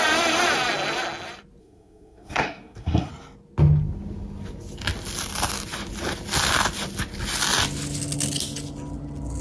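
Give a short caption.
A cordless drill briefly whining as it drives a screw into a metal cable clamp.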